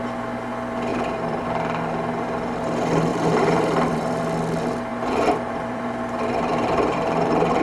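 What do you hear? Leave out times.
Rikon 70-100 lathe's half-horsepower motor running with a steady hum while a knife-like blade scrapes the spinning wooden blank.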